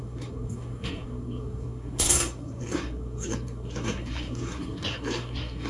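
Tortilla chips being chewed: a scatter of short, crisp crunches, the loudest a little over one and a half seconds in.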